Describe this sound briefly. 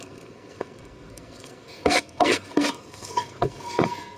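Clatter of a knife and wooden boards being handled on a camp table.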